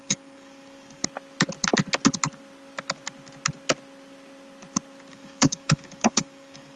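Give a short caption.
Typing on a computer keyboard: irregular runs of keystroke clicks with short pauses between, over a faint steady electrical hum.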